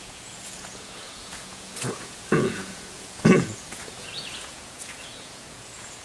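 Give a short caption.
Footsteps on a dirt, leaf-strewn trail over quiet outdoor ambience.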